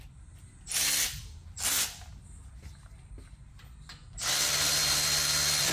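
Cordless ratchet spinning a socket to run in brake caliper bolts: two short bursts, then a steady run of about a second and a half that stops abruptly.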